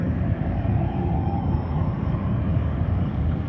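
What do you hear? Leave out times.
Toei subway train pulling away and running in the tunnel: a steady rumble of wheels on rails under the traction motors' whine, which rises in pitch as the train gathers speed.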